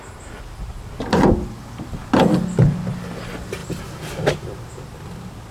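Rear cargo door of a 2010 Ford Transit Connect swung wide open to its 255-degree stop: a few sharp clunks and knocks, the loudest about a second and a half and two seconds in, as the door comes round and is caught by its magnet catch.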